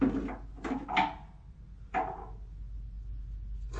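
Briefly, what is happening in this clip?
About six short creaks and squeaks of metal fittings being worked by hand and tool at the top of a tank water heater, over a faint steady low hum.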